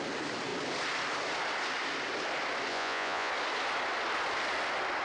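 Concorde's Olympus 593 turbojet engines running on the runway just after landing: a loud, steady rushing noise with no clear pitch.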